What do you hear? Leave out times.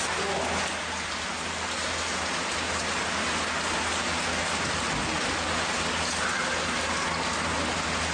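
Artificial rain shower in an indoor tropical exhibit: a steady hiss of water pouring down onto foliage and ground, over a low steady hum.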